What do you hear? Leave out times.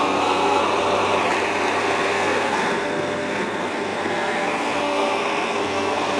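Tracked excavator-based forestry harvester's diesel engine and hydraulics running steadily as its Lako harvesting head works a tree.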